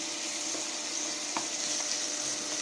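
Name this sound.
frying onions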